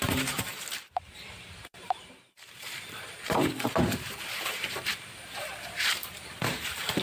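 Long wooden logs being dropped onto a pile, knocking against each other in several heavy thuds, with the loudest pair about three and a half seconds in.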